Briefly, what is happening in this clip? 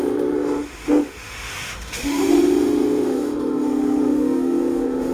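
Steam locomotive's chime whistle sounding three long blasts, the last the longest, over the hiss of venting steam. Before the blasts, short repeated ringing tones come in uneven runs.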